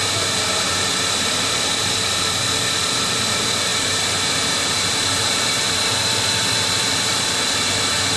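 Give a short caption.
Machinery of a PVC fibre-reinforced hose production line running: a steady whirring hiss with high, steady whines.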